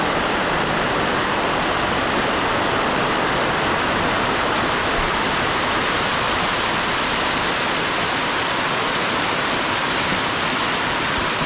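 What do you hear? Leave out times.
Loud, steady rush of water.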